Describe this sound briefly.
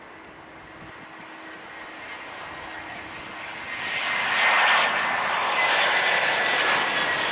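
Airbus A321-211 jet on final approach.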